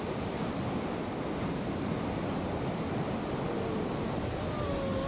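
Loud, steady rushing roar of white water in a river rapid, heard close up from an inflatable raft running through it.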